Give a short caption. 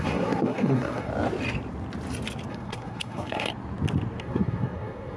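Irregular knocks, clicks and rustling as the cab door of a Ford bus is opened and someone climbs out and walks to the front.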